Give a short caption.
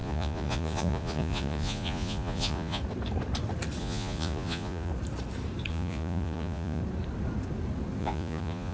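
Eating by hand: short wet clicks and smacks from chewing and from fingers working rice and curry gravy on a steel plate.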